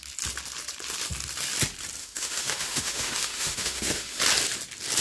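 Clear plastic packaging bags crinkling as they are handled and unpacked, an irregular crackle that is loudest near the end.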